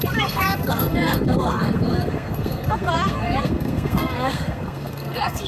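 Playground swing hangers squeaking as two swings move, a wavering high squeak that comes back every second or so in time with the swinging, over low knocks.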